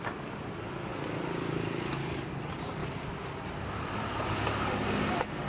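A motor vehicle engine running close by with street traffic noise, growing louder over the first few seconds and breaking off abruptly near the end.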